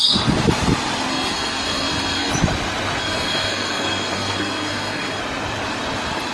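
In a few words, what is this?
insect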